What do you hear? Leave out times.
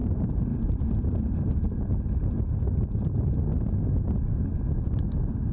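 Loud, steady wind rumble on the microphone of a camera riding on a mountain bike going fast on asphalt.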